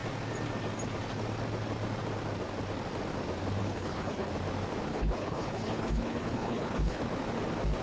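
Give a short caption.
A steady rushing noise like wind or surf.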